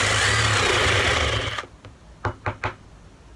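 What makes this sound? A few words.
cordless drill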